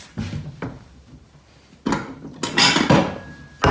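A ceramic bowl being handled on a stone countertop. A cluster of clattering knocks starts about two seconds in, and a sharp clack near the end is the bowl set down on the counter.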